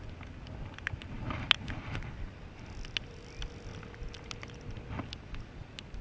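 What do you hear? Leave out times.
Outgoing phone call ringing.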